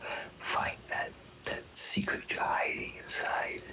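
A man whispering, a run of hushed, breathy syllables with no clear voiced words.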